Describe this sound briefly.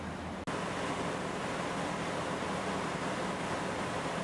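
Steady drone of a ferry under way, a low engine hum mixed with the rush of wind and sea water.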